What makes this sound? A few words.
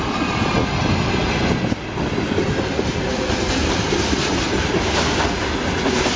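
freight train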